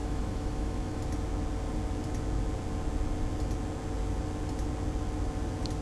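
A few faint, scattered computer mouse clicks, about a second apart, over a faint steady hum.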